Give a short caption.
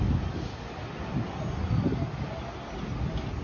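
Busy street traffic: a steady low rumble of engines and tyres from passing cars, motorcycles and trucks.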